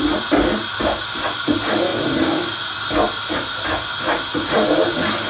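Wooden spoon stirring and scraping semolina roasting in butter in a pot, in short even strokes about three a second.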